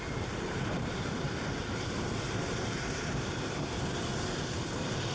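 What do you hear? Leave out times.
EMD WDP4 diesel-electric locomotive working hard hauling a passenger train, heard from a coach window behind it: the two-stroke V16 engine running steadily under power, mixed with wheel and rail noise.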